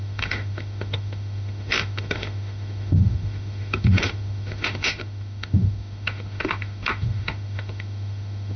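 Metal parts of a Mikiphone portable phonograph clicking and clinking as they are handled and fitted together, with a few dull thuds in between.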